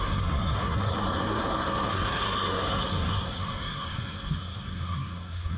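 Quadcopter drone's propellers whining steadily, swelling louder about halfway through and then fading, with wind buffeting the microphone.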